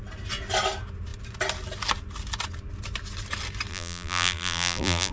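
Hands handling paper cards, a cardboard folder and small objects in a box: irregular rustling and scraping with light knocks.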